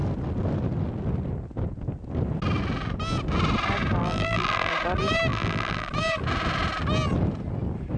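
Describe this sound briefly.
Gentoo penguins braying.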